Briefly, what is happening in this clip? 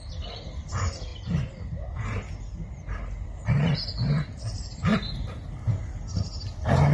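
A dachshund puppy and a large white dog play-fighting on grass.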